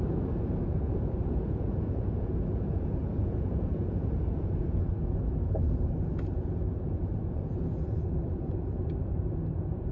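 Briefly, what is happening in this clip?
Steady low rumble of a car driving through a long highway tunnel, heard from inside the cabin, with a few faint clicks.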